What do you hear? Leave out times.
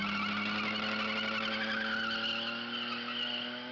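1991 Nissan Pathfinder doing a burnout.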